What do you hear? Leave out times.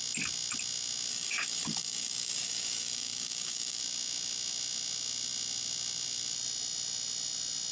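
Computer keyboard keystrokes.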